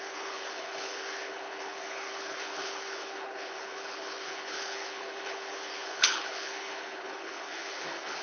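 Hands rubbing and pressing on an oiled bare back during a back massage: soft swishing strokes over a steady hum, with one sharp click about six seconds in.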